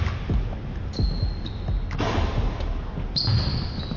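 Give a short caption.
A basketball bouncing on a hardwood gym floor, with sharp knocks scattered through.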